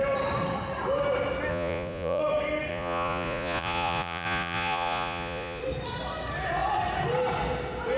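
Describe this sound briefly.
Basketball game sound in a large gym hall: a ball bouncing on the hardwood floor, with voices calling out from players and spectators throughout, the sound echoing in the hall.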